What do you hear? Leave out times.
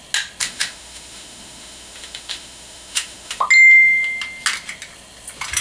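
Snap-on plastic front faceplate of an SJ4000 action camera being pried off with a guitar pick.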